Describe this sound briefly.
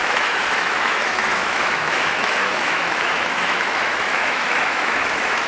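Sustained audience applause: many people clapping steadily.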